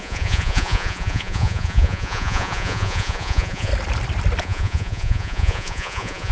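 Small lake waves lapping and splashing against shoreline rocks, an uneven watery wash with small crackles, over a low rumble.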